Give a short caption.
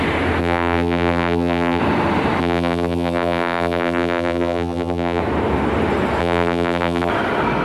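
Class 153 diesel multiple unit running along the platform.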